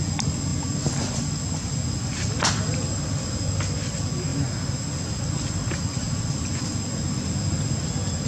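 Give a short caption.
A steady, high-pitched drone of insects, over a low rumble.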